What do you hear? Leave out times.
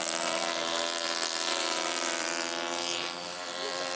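Engines of two or more radio-controlled model combat planes buzzing overhead, their pitch sweeping up and down as they dive, climb and pass, with louder swells as a plane comes close.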